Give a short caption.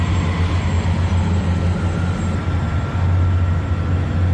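Steady low rumble of a heavy vehicle engine running, with a noisy hiss over it.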